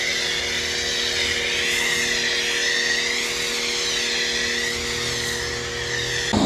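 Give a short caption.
A power tool for washing and drying a truck, with an electric motor running at a steady whine that wavers slightly in pitch.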